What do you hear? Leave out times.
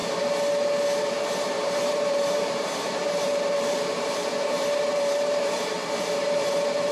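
Metal lathe running steadily with a steady whine while a scissors-type knurling tool's two wheels roll against the spinning brass workpiece, hand-fed to form a knurl.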